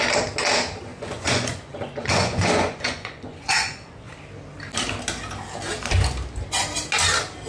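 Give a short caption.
Metal cooking utensils and pots clinking and knocking: a run of irregular, sharp clinks.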